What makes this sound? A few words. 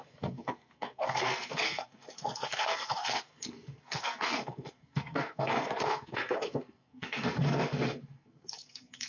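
card packaging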